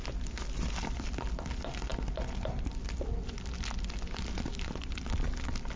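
Bubble wrap being crinkled and squeezed by hands close to the microphone: a dense, irregular run of crackles and small snaps.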